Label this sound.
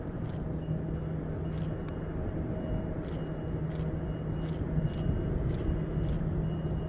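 jet engine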